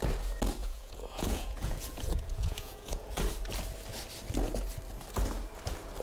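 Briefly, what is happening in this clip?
Plastic-wrapped bedsheet packs being lifted out of a carton and set down one after another: irregular knocks and thuds, about seven of them, with plastic packaging rustling in between.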